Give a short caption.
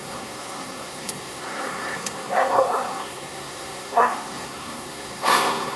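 Dogs barking in short, separate barks with quiet gaps between.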